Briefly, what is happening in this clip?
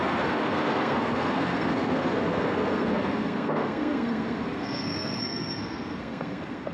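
A large vehicle passing.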